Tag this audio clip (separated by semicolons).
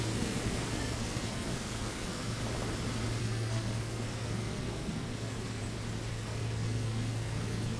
birds; Bog; Countryside; Field; lake